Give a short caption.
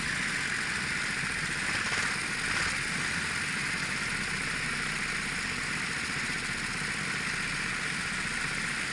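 Racing kart engine running steadily while the kart is under way, heard from the driver's helmet-mounted camera.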